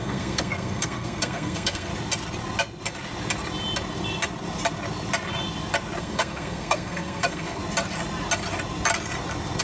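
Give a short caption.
Flat metal spatula scraping and tapping on a large flat griddle (tawa) as a thick layer of pav bhaji is spread and worked.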